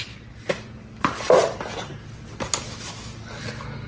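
Small cardboard boxes being handled and set down on a stone countertop: a few light knocks and scrapes, the loudest about one and a half seconds in.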